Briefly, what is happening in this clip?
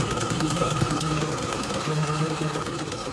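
Domestic sewing machine running steadily at speed, stitching a long straight seam.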